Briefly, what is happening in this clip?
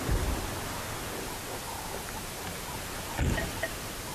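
Birds calling in the bush.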